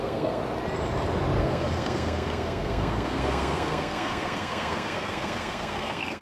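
Outdoor background noise with the low rumble of road traffic, stronger as a vehicle passes about one and a half to three and a half seconds in. Near the end the sound drops out for an instant.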